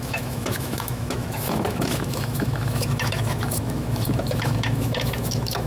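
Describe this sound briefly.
Irregular small plastic clicks and rattles of ignition coil wiring harness connectors and wires being handled and pushed together, over a low steady hum.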